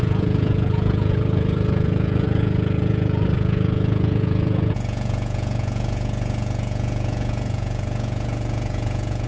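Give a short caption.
Outrigger boat's engine running steadily under way.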